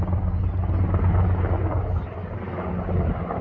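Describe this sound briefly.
Black Hawk-type military helicopter flying overhead, its rotor beating steadily.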